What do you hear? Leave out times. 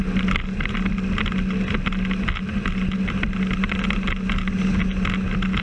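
Jet ski engine running at a steady cruising speed, one unchanging engine tone under a constant rushing noise, heard from the craft itself as it crosses choppy water.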